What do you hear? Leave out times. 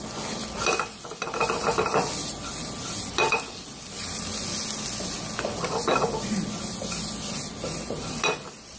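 Bacon and diced onion and carrot sizzling as they sauté in a lightly oiled frying pan, stirred with a wooden spatula.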